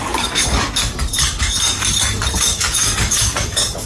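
A small dog's claws clicking on a wooden parquet floor as it trots about, a faint, quick patter of light ticks.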